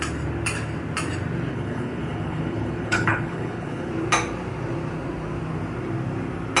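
Short sharp clinks of dishes, a small ceramic bowl and a glass mixing bowl knocking, scattered through, as oil is poured in and the bowl is handled. A steady low hum runs underneath.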